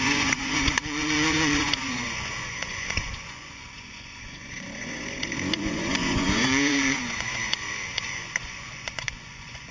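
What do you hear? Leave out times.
GasGas 300 EC single-cylinder two-stroke enduro engine heard from its own handlebars while riding. The pitch rises and falls over and over as the rider opens the throttle and backs off through the gears.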